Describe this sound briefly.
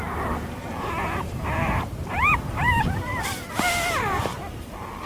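Newborn pitbull puppies whimpering.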